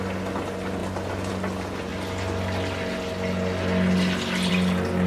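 Water poured from a blender jar into a pan of tomato sauce, splashing, a little louder in the second half.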